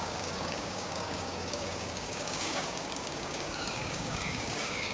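Steady hiss of rain falling outside, an even wash of sound with no breaks.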